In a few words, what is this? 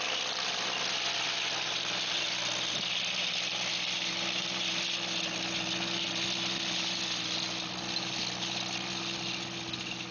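tractor engine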